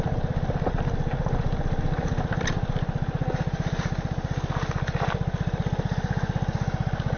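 Vespa Primavera scooter's single-cylinder engine running at low speed with a steady, rapid putter, with a few faint clicks over it.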